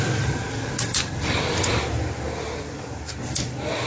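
A few sharp plastic clicks, two close together about a second in and another near the end, as the vivo Y02s's back panel is pried off the phone's frame and its clips snap loose, over a faint low hum.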